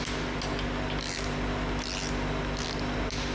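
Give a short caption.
Torque wrench ratcheting on the timing cover bolts as they are tightened to 30 Nm: sharp metal clicks, several in quick runs, over a steady low hum.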